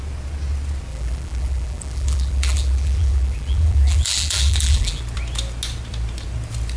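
Sharp plastic clicks and snaps from a portable DVD player's plastic housing being pried and worked at by hand to free its speakers. The loudest snap comes about four seconds in, with a smaller one just after, over a steady low hum.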